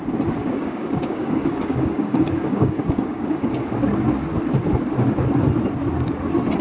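Plastic building bricks clicking and tapping as they are handled, pressed together and set down on a glass tabletop: scattered small sharp clicks, a few in the first seconds and the sharpest near the end. Under them a steady low background rumble.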